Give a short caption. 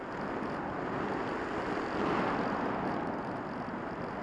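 Brushless electric motor and propeller of a Bixler-type foam RC plane whining steadily under power, recorded by the onboard camera with heavy wind rush.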